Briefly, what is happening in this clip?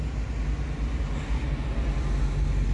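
Steady low rumble of a car's engine and road noise, heard from inside the cabin, with a few faint clicks.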